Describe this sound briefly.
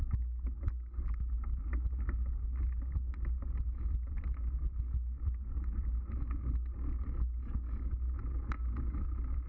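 Mountain bike ridden fast over a dirt forest trail, heard from a camera mounted on the bike or rider: a steady low rumble of tyres and wind, with constant rattling clicks as the bike jolts over roots and bumps.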